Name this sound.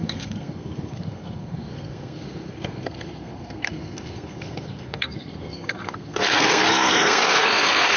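power tool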